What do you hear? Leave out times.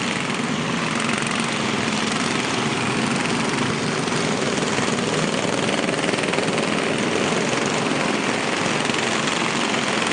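Mini Cup race cars running at speed around an oval track, their engines making a steady, loud drone.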